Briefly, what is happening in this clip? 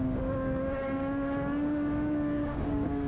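Sport motorcycle engine and exhaust running at steady high revs under way, one held pitch that rises and falls slightly.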